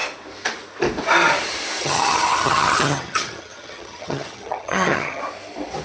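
Heavy, breathy puffing and wheezing from a man whose mouth is burning from a Trinidad Scorpion Butch T chilli, with a few light knocks and clatters from the kitchen. A hiss lasting about a second comes about two seconds in.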